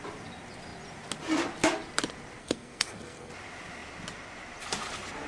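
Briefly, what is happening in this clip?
Kitchen clatter at a soup stall.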